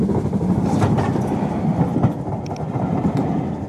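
A passing train: a steady rumble with a low hum under it and a few sharp clicks.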